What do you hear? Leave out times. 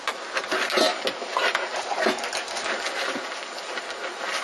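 A few sharp knocks and scuffles.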